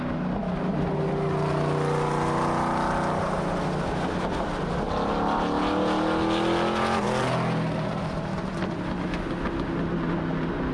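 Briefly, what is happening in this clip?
Straight-piped 540 cubic inch aluminum big-block V8 of a 1969 Camaro Z28 running at highway speed.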